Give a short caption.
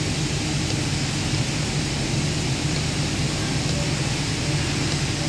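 Steady drone of industrial plant machinery: a low hum under an even, wide hiss, unchanging throughout.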